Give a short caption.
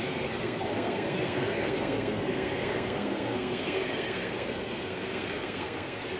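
CSX double-stack intermodal freight train passing close by: a steady rumble and clatter of steel wheels on the rails, with a thin steady wheel squeal over it.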